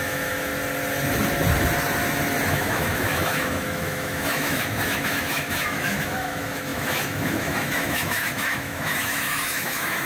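APR electric pressure washer running, its motor humming under the hiss of the high-pressure water jet rinsing a scooter. The hiss rises and falls as the spray moves over the surfaces.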